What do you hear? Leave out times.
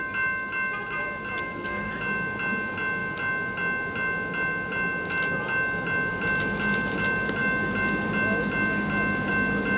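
Grade-crossing bell ringing steadily while a CSX diesel locomotive approaches, its engine rumble growing louder.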